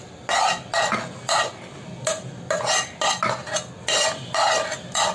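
Metal spoon scraping and clinking against a nonstick frying pan while scooping sticky syrup-cooked papaya pieces into steel bowls: a quick run of short, irregular scrapes and taps, with a brief lull about one and a half seconds in.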